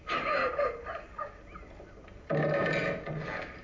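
A man's voice making two short vocal sounds, one just after the start and a louder one about two and a half seconds in.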